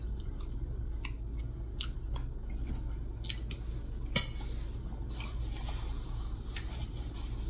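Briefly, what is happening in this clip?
A man chewing soft food (meatballs in gravy, dressing, mashed potatoes) with small wet mouth clicks, over a steady low hum.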